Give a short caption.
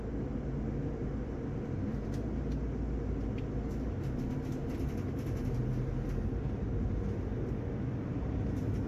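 Cabin noise of a Solaris Urbino 12 IV Hybrid city bus under way: a steady low rumble from the drivetrain and road, with a few short clicks or rattles.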